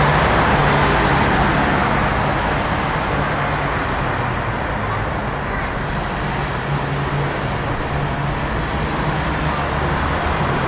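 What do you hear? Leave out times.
Steady city traffic on a wet street, with tyres hissing and engines humming as a continuous wash that slowly swells and eases.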